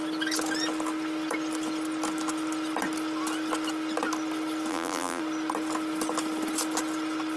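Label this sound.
kitchen knife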